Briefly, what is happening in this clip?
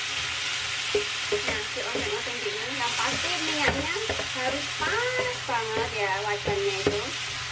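Diced green tomato, spring onion, shallots and garlic sizzling in hot oil in a non-stick frying pan, with a steady hiss throughout. A wooden spatula stirs and tosses them, knocking and scraping against the pan many times.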